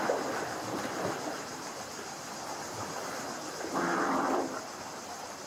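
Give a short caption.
Swimmers splashing and stroking through water in a rock pool.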